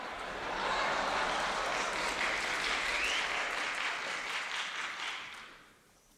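Concert audience applauding, swelling about a second in and dying away near the end.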